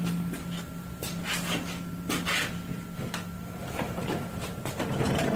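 Someone moving about at a workbench and handling parts: scattered light clicks, rustles and scrapes, with a louder knock and rustle about five seconds in, over a steady low hum.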